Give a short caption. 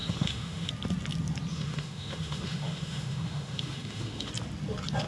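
Young kittens shuffling and scrabbling over one another on a cloth in a plastic tub.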